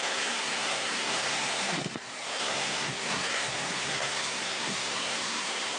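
Thunderstorm: heavy rain pouring in a steady rush while gusting wind thrashes the trees and buffets the microphone, the rush dipping briefly about two seconds in.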